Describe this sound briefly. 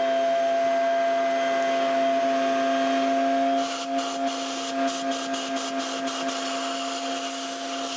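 Vacuum cleaner motor running steadily with a whine, sucking at the cylinder's water jacket while compressed air from a blow gun hisses through it to clear out debris.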